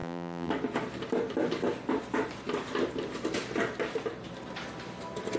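Two dogs eating from plastic maze-style slow-feeder bowls: irregular chewing and crunching, with quick clicks and knocks of muzzles and food against the plastic.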